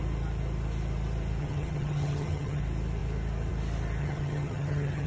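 10 kW soundproof portable petrol generator running at a steady speed, a constant low engine hum with no change in pitch or level.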